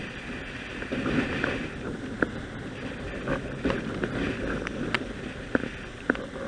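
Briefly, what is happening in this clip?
A windsurf board planing fast over lake water: a steady rushing wash of water and spray with wind buffeting the microphone, broken by scattered sharp ticks.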